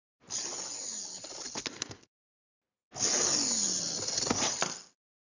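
Micro RC car's tiny electric motor and gears whirring under load as it drives up a steep foam ramp, in two runs of about two seconds each, with a high hiss and a faint whine that dips and rises. Each run ends in a few sharp ticks.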